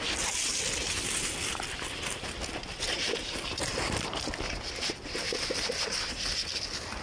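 Footsteps and brushing through dry grass, reeds and fallen leaves, with irregular crackling and a few sharp twig snaps.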